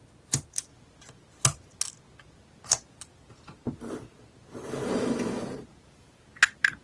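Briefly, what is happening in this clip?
Sharp light clicks and taps of clear plastic nail tips being picked up and set down against a plastic tip case.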